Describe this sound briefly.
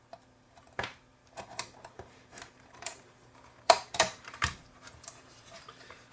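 Irregular sharp clicks, snips and knocks of hand work at a repair bench: side cutters clipping the pins of a broken switch, and tools and parts tapping on the amplifier's metal plate.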